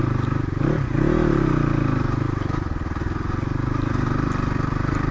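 Crossfire RM250 dirt bike's 250 cc four-stroke single-cylinder engine running under way. The revs rise and dip twice in the first two seconds, then hold steady.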